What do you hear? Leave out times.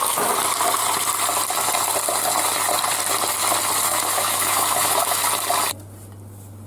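Wood grubs deep-frying in a saucepan of hot vegetable oil.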